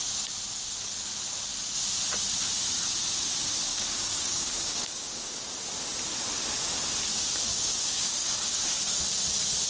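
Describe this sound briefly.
Cicadas buzzing in a steady, high-pitched chorus.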